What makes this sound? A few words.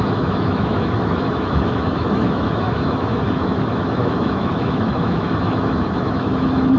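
jet engine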